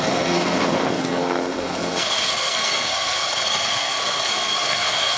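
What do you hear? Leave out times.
V-22 Osprey tiltrotor's rotor and turboshaft engine noise as it lifts off the flight deck and flies away, loud and rumbling.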